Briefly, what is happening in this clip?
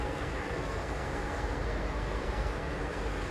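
Steady industrial machinery noise in a cement grinding plant: a continuous low rumble with two steady hum tones.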